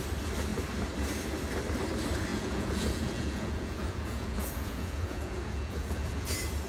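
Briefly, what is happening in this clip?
Freight train of tank cars, covered hoppers and boxcars rolling past: a steady rumble of steel wheels on rail, with clickety-clack over the rail joints and short high wheel squeals now and then.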